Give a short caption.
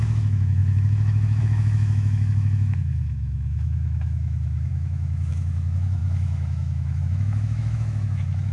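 Ford Bronco's engine pulling the truck off-road, its pitch rising and falling as the throttle is opened and eased, with several brief lifts off the throttle. Louder stretches of rushing noise come and go over the engine.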